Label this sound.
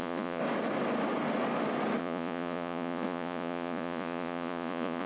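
machinery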